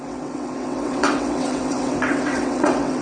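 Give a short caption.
Metal slotted spatula stirring and scraping in a stainless steel frying pan, with about five sharp clinks against the pan, over the faint sizzle of spices frying in oil. A steady low hum runs underneath.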